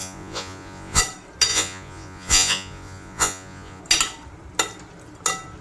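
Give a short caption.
Metal spoon and fork clinking against a ceramic bowl while mixing chopped raw fish.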